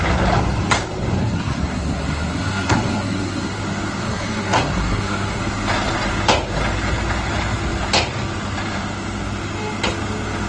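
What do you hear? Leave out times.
Dump truck's diesel engine running steadily while its raised bed tips out a load of broken rock.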